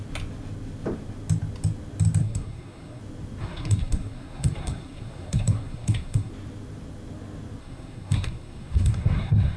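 Computer mouse clicking in irregular, scattered clicks, some in quick press-and-release pairs, as brush strokes are painted onto a layer mask in Photoshop. A few soft low bumps come just before the end.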